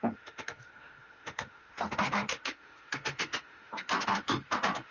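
Bursts of rapid sharp clicks and knocks, each under a second long, from hand tools working on a wooden door's hinge fittings, over a faint steady high tone.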